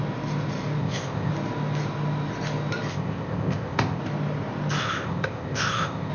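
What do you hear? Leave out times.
Metal spatula scraping and knocking on a frozen steel ice-cream plate as the ice cream is rolled up and scraped off, with a run of sharp clicks and taps.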